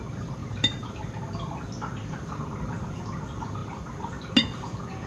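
Glassware clinking sharply three times, with faint drips and trickling of liquid, as a little distilled water is poured off into a glass.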